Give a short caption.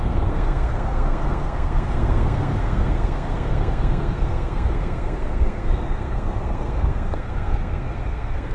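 Single-cylinder engine of a Honda CG 160 Fan motorcycle running at riding speed through city traffic, with the steady noise of surrounding cars and trucks.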